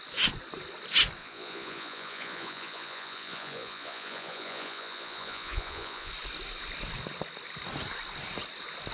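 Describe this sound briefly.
Water sloshing and splashing, with irregular louder splashes, as someone wades through a shallow stream.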